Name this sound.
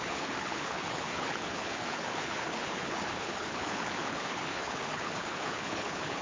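stream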